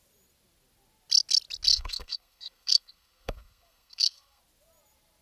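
House martin calls: a quick series of short, high chirps between about one and three seconds in, and one more a little past four seconds. Two dull knocks fall among them, the second a sharp single knock about three and a half seconds in.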